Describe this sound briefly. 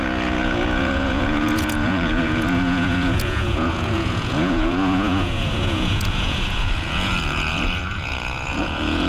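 Kawasaki KX250F motocross bike's single-cylinder four-stroke engine, heard onboard, revving up and down over and over as the rider opens and closes the throttle through the turns and straights.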